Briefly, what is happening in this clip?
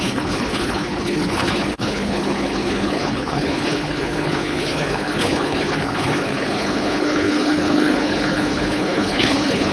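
Scrap-processing line running: a vibratory feeder and conveyor carrying broken engine pieces, with a steady mechanical hum under scattered clinks and knocks of metal fragments shaking and tumbling.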